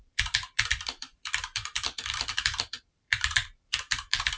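Typing on a computer keyboard: quick runs of key clicks, with a short pause about three seconds in.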